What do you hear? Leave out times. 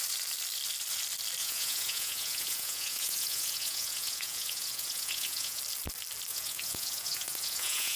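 Watermelon pieces deep-frying in hot oil: a steady sizzling crackle that swells louder in a few spells, with a few sharp pops.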